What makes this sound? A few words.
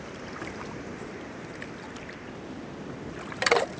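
pouring water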